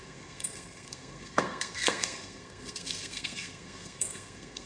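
Chef's knife cutting a yellow bell pepper on a plastic cutting board, trimming out the seeds and pith: light taps and scrapes, with two sharper knocks about one and a half seconds in, half a second apart.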